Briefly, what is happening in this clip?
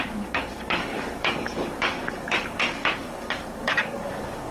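Chalk tapping and scraping on a chalkboard as a word is written.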